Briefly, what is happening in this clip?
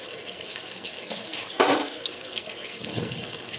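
Mutton gravy bubbling in a pot on the stove, with a slotted spoon stirring and scraping the pot now and then.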